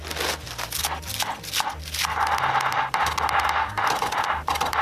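Chinese cleaver chopping vegetables on a wooden cutting board: a quick run of sharp chops, growing denser about two seconds in.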